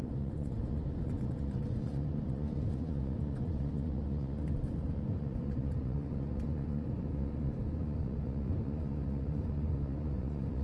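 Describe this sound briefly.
Steady cabin noise inside an Airbus A319-100 on its approach to land, heard from a window seat over the wing: the engine hum and the rush of air over the fuselage blend into one even, low-heavy roar.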